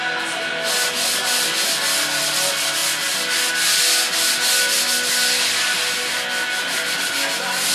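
Hand sanding block rubbed back and forth over a foam surfboard blank in repeated strokes while the board is being shaped.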